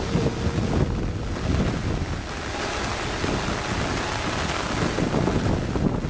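Airbus A330's jet engines at takeoff power on the takeoff roll, a steady rushing noise mixed with heavy rain and wind buffeting the microphone. A steady tone in the noise drops away about half a second in.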